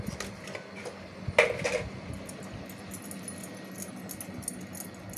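Stainless-steel pot and lid being handled, with one louder metal clink a little under one and a half seconds in, then light clicks and taps.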